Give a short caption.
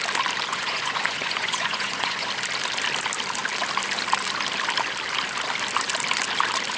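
A river stream flowing and trickling steadily, with a campfire crackling in small, sharp pops and ticks scattered through it.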